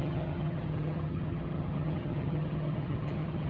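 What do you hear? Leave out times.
Scania K310UB city bus's rear-mounted diesel engine heard from inside the cabin.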